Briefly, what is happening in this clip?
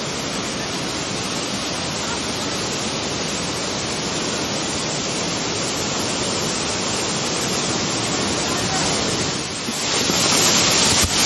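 Tsunami seawater churning and rushing ashore.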